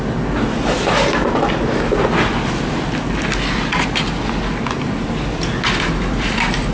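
Plastic lash display trays and a paper presentation box being handled: scattered rustles with light clicks and taps, over a steady low hum.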